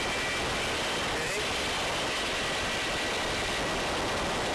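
Helicopter in a hover during a hoist rescue: loud, steady rotor and turbine noise with a thin, steady high whine over it.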